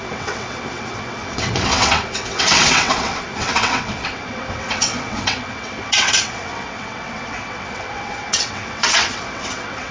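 Scattered sharp clicks and short rustling scrapes, with a faint steady high hum under them: small objects being handled at close range.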